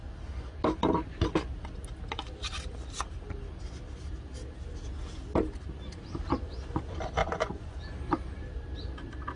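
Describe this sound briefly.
Handling noise from a flat steel axe head and a wooden handle being turned over, set down and fitted together on wooden boards: scattered light clicks, clinks and knocks of metal and wood, with a few sharper taps.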